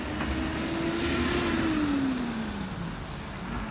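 A motor vehicle passing close by on a wet street: tyre hiss swells and fades around two seconds in while its engine note drops in pitch as it goes past, over the steady hiss of heavy rain.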